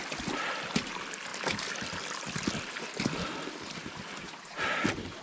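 Footsteps and small knocks of a hiker walking on a stony mountain path, over a steady rushing hiss.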